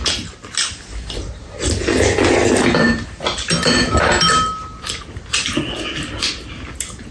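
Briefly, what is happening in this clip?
Eating at the table: spoons and chopsticks clicking and clinking against ceramic bowls, with the soft slurping of soup being drunk from a bowl.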